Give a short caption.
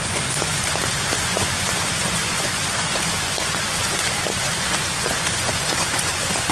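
Steady rain pattering on forest leaves and leaf litter, an even hiss dotted with irregular sharper ticks of single drops.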